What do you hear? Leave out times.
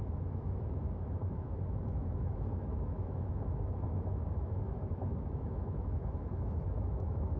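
Steady low drone of a Corvette C8 Stingray's 6.2-litre LT2 V8 and its tyres, heard inside the cabin while it cruises at highway speed at low revs in eighth gear.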